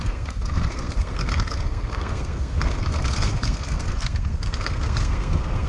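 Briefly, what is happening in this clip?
Mountain bike riding fast down a rough dirt trail: wind buffets the microphone in a constant low rumble, with frequent sharp knocks and rattles from the bike over bumps and roots.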